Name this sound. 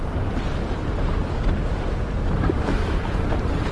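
boat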